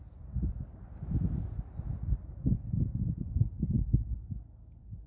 Wind blowing through vineyard wires. Whine ...geddit?
energy, windy, blow, wire, howling, Wind, vineyard, outdoors